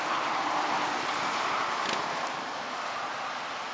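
Steady rushing noise of road traffic, strongest in the first couple of seconds and easing slightly after.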